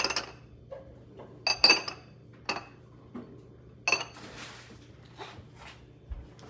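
Glass lids clinking against ribbed glass jars as they are lifted off and set back on: a string of sharp, ringing clinks, the loudest pair about one and a half seconds in, then fainter handling sounds.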